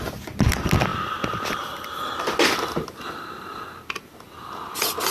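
Handling of a small plastic battery box and a screwdriver: scattered knocks and clicks, the loudest a sharp knock about half a second in, as the screwdriver is set into the box's screw to open it.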